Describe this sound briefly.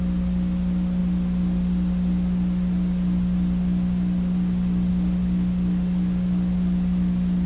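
Steady electrical hum on a blank stretch of videotape: a loud, unchanging low tone with fainter higher tones above it.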